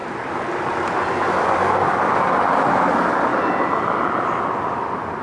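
A vehicle passing by: an unpitched noise that builds to its loudest about halfway through, then fades away.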